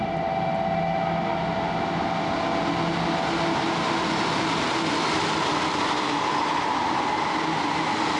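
JR Kyushu stainless electric train running through the station at speed without stopping: a loud, steady rush of wheels on rail with a few steady humming tones in it. It is loudest about halfway through as the cars pass and eases slightly near the end.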